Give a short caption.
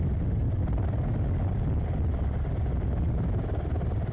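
Helicopter running steadily.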